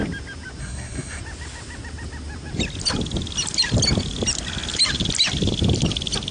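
Sharp-tailed grouse calling: a quick, evenly repeated run of clucking notes, then sharper, louder cackles from about two and a half seconds in.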